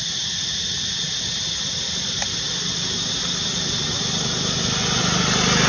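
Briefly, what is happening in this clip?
Steady high-pitched insect drone from cicadas or crickets.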